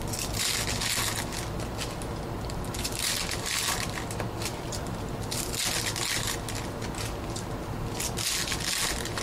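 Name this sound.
card pack wrapper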